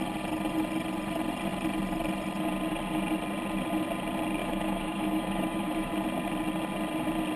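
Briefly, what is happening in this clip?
REMUS 100 underwater vehicle's electric thruster motor running steadily, a constant mechanical hum of several tones heard through the camera housing.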